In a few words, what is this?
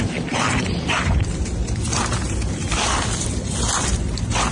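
footsteps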